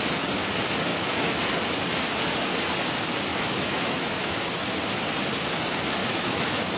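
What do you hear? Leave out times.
Heavy rain mixed with hail pelting down, a loud, steady rushing hiss with no break.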